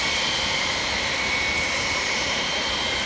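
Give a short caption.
Jet engines of a Boeing E-3A Sentry, its four TF33 turbofans, running at taxi power: a steady high whine over a broad roar and low rumble.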